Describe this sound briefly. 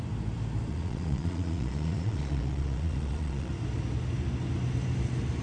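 A diesel-hauled passenger train pulls out of the station.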